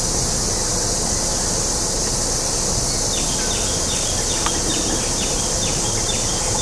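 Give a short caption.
Steady, high-pitched chorus of forest insects.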